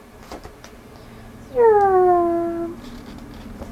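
One drawn-out animal call, about a second long, sliding down in pitch.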